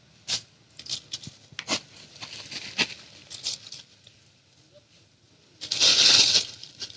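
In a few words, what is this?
rustling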